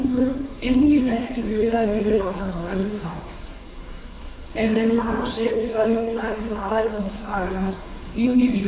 rede dr. ann kathrin günzel - kuratorin zur ausstellungseröffnung der medienkünstlerin tessa knapp im temporären kunstraum im renovierten dachstuhl des hauses
soundmap nrw: social ambiences/ listen to the people - in & outdoor nearfield recordings
goltsteinstrasse, 16 September, 10:00